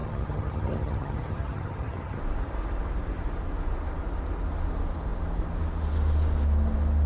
all the mornings of the ... - feb 22 2013 fri
Maribor, Slovenia, 22 February 2013, 07:30